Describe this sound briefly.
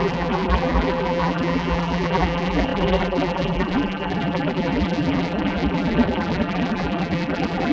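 Passenger train running along the track, heard from a carriage window: a steady rumble of the wheels on the rails, with a faint steady drone underneath.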